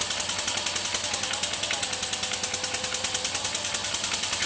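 Small model steam engine running steadily under load while it drives a belted dynamo, with a rapid, even mechanical beat of well over ten strokes a second. A faint whine is present for a couple of seconds near the middle.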